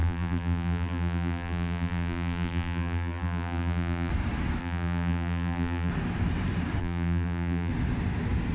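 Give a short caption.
Wind buffeting the phone's microphone: a steady, gusty low rumble over an even outdoor background hiss.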